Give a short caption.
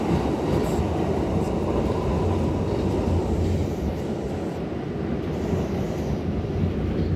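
R68A subway car running through a tunnel, heard from inside the car: a loud, steady rumble and rattle of wheels on track.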